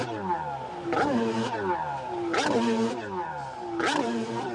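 Freestyle stand-up jet ski engine revved hard in repeated bursts, about every second and a half, each time climbing sharply and then falling away as the ski flips, with a rush of spray at each burst.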